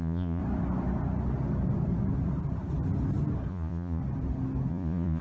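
Low, steady engine hum of a motor vehicle running.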